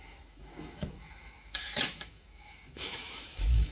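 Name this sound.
handling noise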